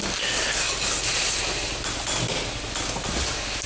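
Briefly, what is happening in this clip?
A wet cloth rag rubbing and wiping along the painted side of a wooden boat: an uneven scrubbing hiss, broken by a few brief gaps.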